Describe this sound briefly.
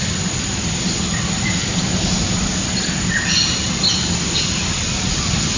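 Wild birds calling in short, scattered chirps over a steady low drone like a distant jet, which comes from a hospital nearby. A steady high-pitched tone runs underneath.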